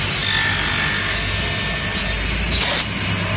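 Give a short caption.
CSAMS-35C automatic aluminium profile milling and cutting machine running through its corner-key cycle.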